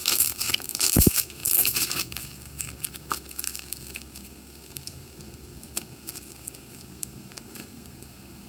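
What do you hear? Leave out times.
Glossy slime being squeezed and kneaded by hand, with sticky crackling and popping.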